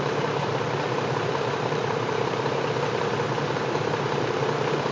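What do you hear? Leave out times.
Heavy truck's diesel engine running steadily amid street noise.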